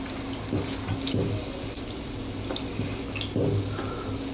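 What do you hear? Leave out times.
Water from a handheld shower head running onto a wet cat's fur and a tiled shower floor: a faint steady hiss with irregular splashes and drips, and a few louder splats.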